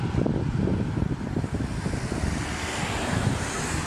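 Road traffic: vehicles running along a street, a steady low rumble.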